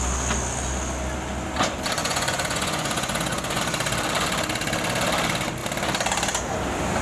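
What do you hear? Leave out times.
Hydraulic breaker on a Komatsu PC78US mini excavator hammering rapidly, breaking up asphalt road surface, in several bursts with short pauses between them. The excavator's engine runs steadily underneath.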